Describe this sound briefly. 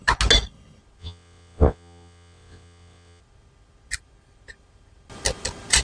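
Sharp small clicks and knocks of hardware being handled.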